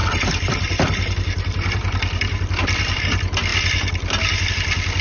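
A vehicle engine running steadily with a fast, even low pulse, under a steady hiss.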